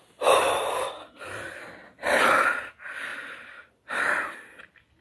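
A person gasping for air in deep, noisy breaths about a second apart, every other breath louder, then quieting near the end. He is out of breath after a minute of beatboxing without inhaling.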